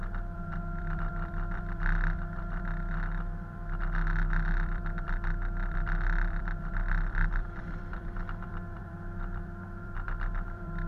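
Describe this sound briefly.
Loud machinery noise: a steady mechanical whine over a deep rumble, with heavy rattling that swells and eases.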